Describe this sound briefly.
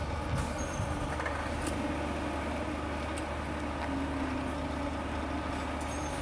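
Scania Streamline trucks' diesel engines running at low speed as they manoeuvre, a steady low rumble with a few sharp clicks and a couple of brief high squeaks.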